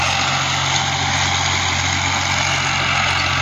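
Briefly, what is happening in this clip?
New Holland Al-Ghazi 65 hp tractor's diesel engine running steadily while it drives a rotavator tilling the field.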